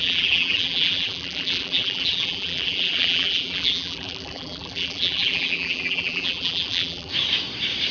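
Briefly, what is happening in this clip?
Steady high-pitched chirping of birds and insects, dense and unbroken, from the surrounding grassland.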